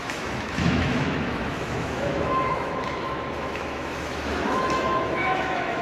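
Ice hockey game in an arena: a single thud about half a second in, then spectators' voices, including a few long held calls.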